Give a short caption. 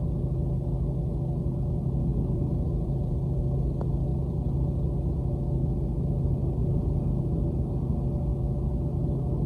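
Lakeside water pump running with a steady, unchanging hum made of several held tones.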